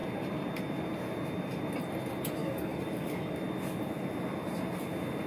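c2c electric train running at speed, a steady rumble of wheels on rail heard inside the carriage, with a few faint clicks.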